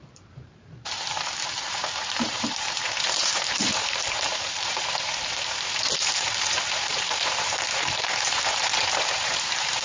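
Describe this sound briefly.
Spaghetti sizzling in a hot frying pan as it is tossed with a wooden spoon, with the spoon clicking and scraping against the pan.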